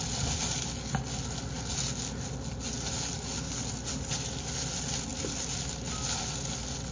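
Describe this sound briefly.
Disposable plastic gloves crinkling and rustling as hands squeeze and knead a seaweed rice ball, a steady fluttering hiss.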